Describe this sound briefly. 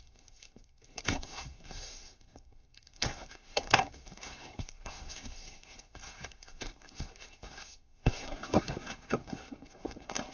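Cardboard shipping case being opened and unpacked by hand: packing tape tearing, cardboard scraping and rustling, and knocks and thuds as the inner cases and boxes are pulled out and set down.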